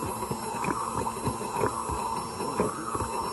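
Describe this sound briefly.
Handheld immersion blender running steadily in a glass jar, with frequent small knocks, as it whips oil and egg yolk into a thick emulsion.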